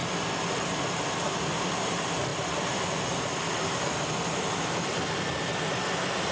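Cabin noise of a Cessna 208B Caravan's Pratt & Whitney PT6A turboprop as the plane taxis: a loud, steady drone with a faint high whine.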